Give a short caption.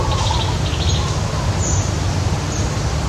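Birds chirping in the background.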